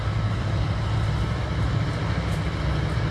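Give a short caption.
Steady low rumble inside a moving Bombardier BTC-1B commuter rail coach, from the wheels on the track and the car body, with a faint steady hum above it.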